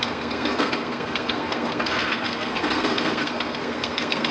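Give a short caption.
Two short bursts of arc-welding crackle as the steel plate is tack-welded.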